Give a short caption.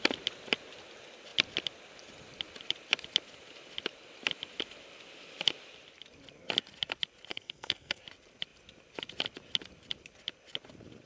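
Mountain bike ridden over rocky, rooty singletrack: irregular clicks, knocks and rattles from the bike and tyres on rocks and dirt, over a faint steady rush of motion.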